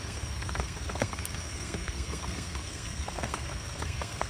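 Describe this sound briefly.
Rain falling, with scattered raindrops tapping close by at irregular moments over a steady low rumble and a steady high, thin tone.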